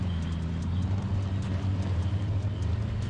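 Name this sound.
outboard motor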